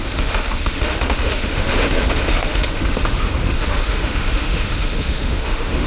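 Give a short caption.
Mountain bike riding fast down a gravel and dirt trail: steady wind rumble on the camera microphone, tyres rolling over loose gravel, and short knocks and rattles from the bike over bumps.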